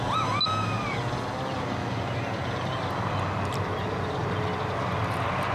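Steady airy running of a distant twin brushless-electric RC park flyer (a profile P-38 Lightning) high overhead, swelling a little near the end. Near the start come a couple of short arching chirps and a single sharp high chirp about half a second in.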